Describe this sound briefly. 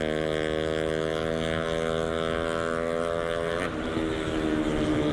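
Motorcycle engine under full-throttle acceleration, heard from on board.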